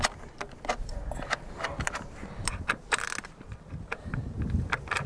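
Irregular light metal clinks and rattles from battery cables, clamps and tools being handled, with a short scraping rustle about two and a half seconds in.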